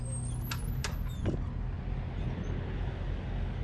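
A door's push bar clacks and the door opens, with a few knocks in the first second and a half; then a steady outdoor rumble of vehicle noise.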